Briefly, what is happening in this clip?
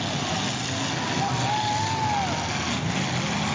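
Several demolition derby cars' engines running hard together in a steady, loud din.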